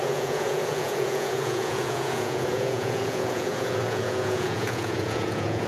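A field of sport modified dirt-track race cars with V8 engines running laps at racing speed. The engines blend into one steady, loud sound whose pitch wavers slightly as the cars pass and go around the turns.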